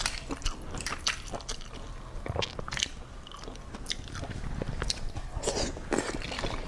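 Eggshells crackling and breaking as cooked eggs are peeled by hand, in a run of irregular sharp crackles.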